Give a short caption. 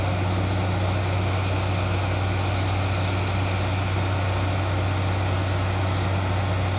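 Truck-mounted borewell drilling rig and its air compressor running steadily, a constant loud drone with a strong low hum, as compressed air blows water and rock cuttings up out of a bore that has struck water.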